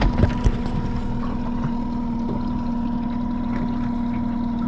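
Boat motor running steadily while trolling, a constant hum over low rumble and water noise, with a few sharp knocks in the first second.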